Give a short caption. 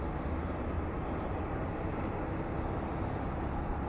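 Motorcycle running through city traffic, its engine rumble rising and falling over steady wind and road noise on the bike-mounted camera.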